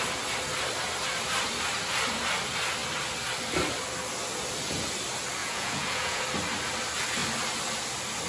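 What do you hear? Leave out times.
Pet dryer blowing air through a long flexible hose onto a wet dog's coat: a steady rushing hiss over a faint steady motor tone, swelling and easing a little.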